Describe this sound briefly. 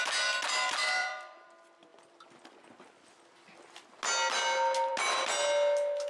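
Gunshots in fast strings, each hit answered by the ringing clang of steel plate targets that hangs on after the shots. There are three bursts with pauses between.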